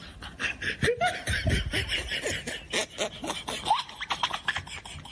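A person laughing hard: a quick run of laughs that rise and fall in pitch.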